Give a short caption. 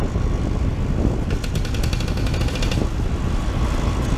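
Heavy wind buffeting on the helmet-mounted microphone while riding a Vespa scooter, with the scooter engines running steadily underneath.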